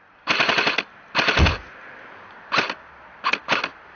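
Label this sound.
airsoft rifle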